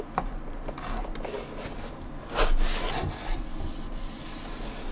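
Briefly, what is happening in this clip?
Unboxing handling: the pen display tablet rubbing and sliding against its cardboard box and foam packaging as it is lifted out.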